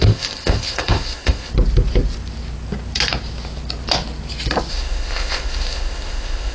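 VersaMark ink pad dabbed repeatedly onto a rubber background stamp, soft taps several times a second, stopping about two seconds in. Two sharper clicks follow about a second apart.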